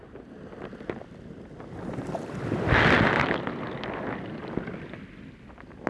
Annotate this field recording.
Recorded by a hydrophone (underwater microphone) in combination with normal mics this gives an impression of how it sounds to be amongst, or under, the stones as the waves break above.